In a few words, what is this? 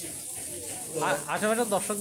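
voice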